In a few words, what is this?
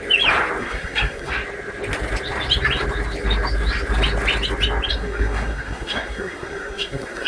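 house finch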